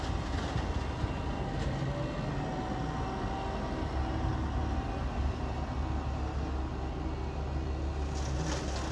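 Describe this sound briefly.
Fendt 716 Vario tractor running steadily, with the whine of the McConnell hedge cutter's hydraulics and flail head.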